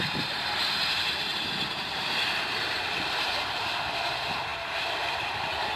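Four jet engines of a Boeing 747 airliner on landing: a steady rushing roar with high whining tones, as the jumbo jet flares, touches down and rolls out on the runway.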